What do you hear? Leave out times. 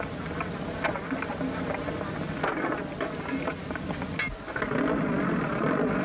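Motorcycle engines starting and running as the riders pull away, the engine sound loud and steady with a wavering pitch.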